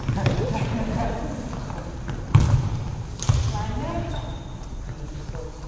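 Handball play in an echoing sports hall: two loud thuds from the ball, about two and a half seconds in and again just under a second later, among players' calls and shouts.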